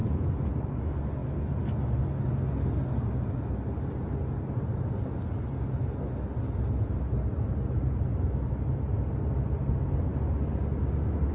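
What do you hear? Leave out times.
Steady low drone of a car driving, heard from inside the cabin: engine and road noise.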